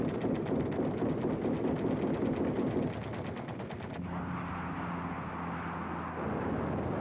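Rapid automatic cannon fire: a fast, even run of shots for about three seconds, which then stops. A steadier noise with a low hum follows.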